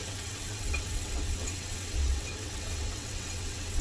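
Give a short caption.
Fork tapping and scraping as chopped cabbage is knocked off a ceramic plate into a frying pan: a few faint ticks.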